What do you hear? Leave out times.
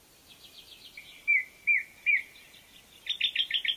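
Wild birds calling: clusters of short, high chirps and quick stuttering trills.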